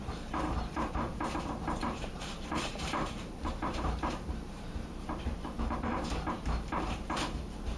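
Hands pressing and patting a layer of ground pork flat in a foil-lined baking pan: the aluminium foil crinkles and the meat and pan are tapped in an irregular run of small clicks and rustles.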